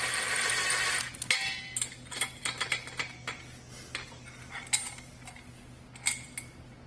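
Cordless DeWalt impact driver with a socket runs a nut down a bolt through a steel leg and foot bracket, and stops about a second in. A series of light metal clinks and knocks follows as the galvanized steel parts are handled.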